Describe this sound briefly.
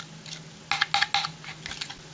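Small plastic glitter and cosmetic containers being handled over a glass dish, clicking and tapping.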